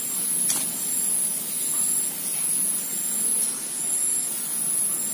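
Insects droning steadily at a high pitch, with short high chirps repeating about once a second and a single sharp click about half a second in.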